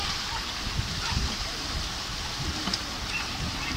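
Kayak paddles splashing and water sloshing around a cluster of kayaks, heard as a steady watery hiss, with wind buffeting the microphone in irregular low rumbles.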